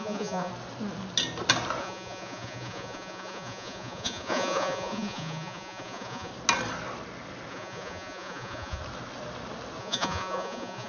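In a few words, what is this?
stirring pot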